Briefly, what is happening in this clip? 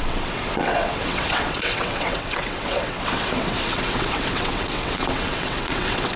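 Wire whisk folding whipped meringue into red velvet cake batter in a glass bowl: soft wet squishing with scattered light clicks of the whisk against the glass.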